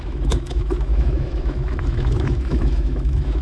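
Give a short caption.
Steady low rumble of wind buffeting the microphone and mountain bike tyres rolling over a dirt trail during a ride, with scattered clicks and rattles from the bike.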